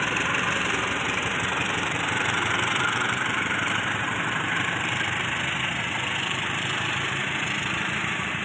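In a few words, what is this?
diesel locomotive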